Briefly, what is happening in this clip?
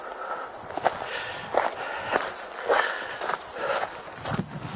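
A hiker's footsteps on a dirt and pine-needle forest trail at a steady walking pace.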